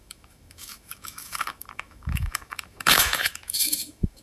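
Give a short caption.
Small plastic toys handled close to the microphone: rubbing, scraping and clicking.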